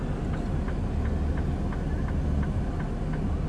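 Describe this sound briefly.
Engine idling steadily, with a low, pulsing throb.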